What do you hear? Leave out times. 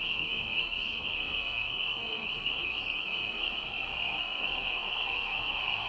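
A dense chorus of spring peepers: many high peeping calls merge into one steady, shrill ringing that does not let up.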